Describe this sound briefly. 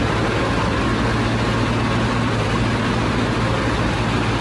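Heavy earthmoving machinery running: a steady, noisy diesel engine drone.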